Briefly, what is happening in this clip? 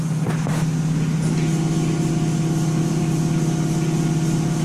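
Automatic car wash machinery heard from inside the car: motors hum steadily while cloth wash strips rub and slap across the hood and windshield.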